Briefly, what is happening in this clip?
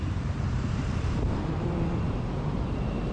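City street traffic.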